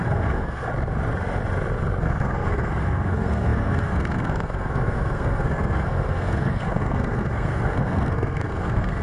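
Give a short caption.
Luge sled running at high speed down an ice track: the steel runners rumbling and scraping on the ice, with air rushing past.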